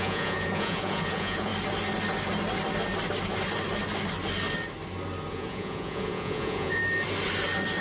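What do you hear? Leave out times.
Heavy diesel earthmoving machinery working, with a steady low engine drone and louder surges of working noise.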